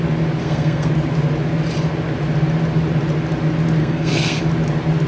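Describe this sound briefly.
A steady low machine hum throughout.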